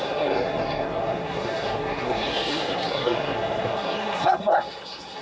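A dog in the vehicle barking twice in quick succession, two short, sharp barks near the end, over steady background noise.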